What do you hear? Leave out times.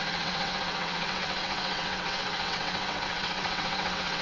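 Super 8 film projector running: a steady motor hum with a fast, even clatter from the film-advance mechanism.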